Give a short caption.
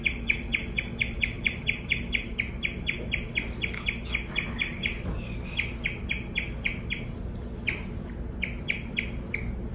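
A guinea pig chirping.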